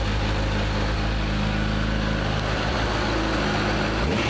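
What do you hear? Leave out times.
A 2000 Honda CBR1100XX Blackbird's inline-four engine starts up and idles steadily.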